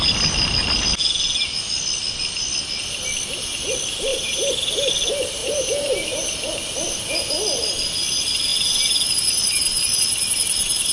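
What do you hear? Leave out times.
Night insect chorus.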